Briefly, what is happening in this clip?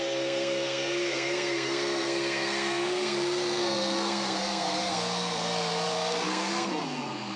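A pulling pickup truck's engine at full throttle dragging a weight-transfer sled.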